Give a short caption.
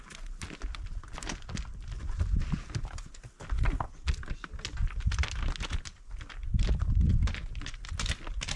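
Dry fodder plants rustling and crunching in a dense, irregular crackle.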